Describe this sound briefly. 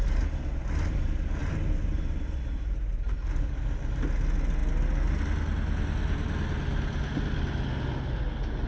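Diesel engines of a bulldozer and dump trucks running steadily under work.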